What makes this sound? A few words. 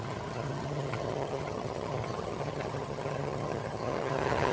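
train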